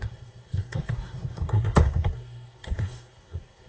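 Typing on a computer keyboard: irregular runs of keystrokes, with one louder strike about two seconds in.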